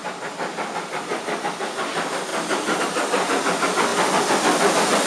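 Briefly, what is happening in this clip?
A steam locomotive whistle gives a short blast.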